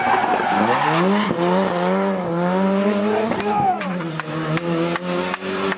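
Ford Sierra RS Cosworth rally car's turbocharged four-cylinder engine revving hard as it drives out of a corner, pitch climbing and then holding. About three and a half seconds in comes a run of sharp cracks, two to three a second.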